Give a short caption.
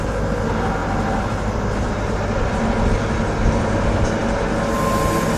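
Diesel engines of road-resurfacing machines (asphalt paver, skid-steer loader and road roller) running steadily.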